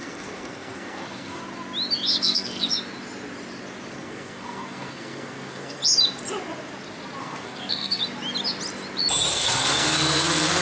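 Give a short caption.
A few faint bird chirps over quiet street ambience.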